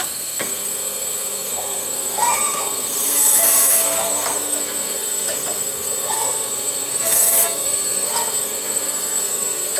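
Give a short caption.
CNC crankshaft milling machine cutting a spinning crankshaft with a large insert-tipped disc cutter.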